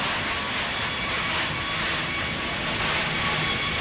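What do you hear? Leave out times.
Woodworking machinery running in a furniture factory: a steady mechanical noise with a faint hum through it, at an even level throughout.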